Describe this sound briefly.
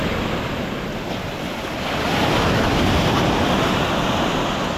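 Small sea waves washing onto a sandy beach.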